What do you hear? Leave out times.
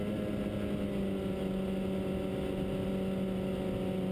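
Snowmobile engine carrying the rider along the trail.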